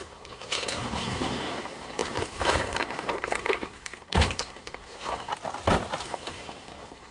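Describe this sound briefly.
Leaves and twigs rustling and crackling as vegetation is handled, with a string of sharp snaps or knocks.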